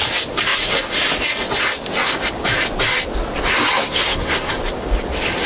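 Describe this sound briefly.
Paintbrush bristles scrubbing paint onto rough wooden wall boards in quick repeated strokes.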